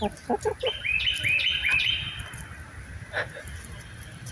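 A few soft, low clucks, then a quick run of about six high chirps from a bird, all faint.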